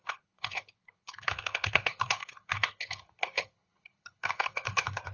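Typing on a computer keyboard: quick runs of keystrokes broken by short pauses, with a longer pause a little past the middle.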